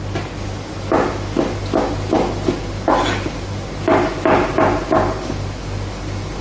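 Kitchen knife chopping tomatoes on a plastic cutting board: about ten sharp, irregular knocks starting about half a second in, loudest around three and a half to four and a half seconds in, then stopping, over a steady low hum.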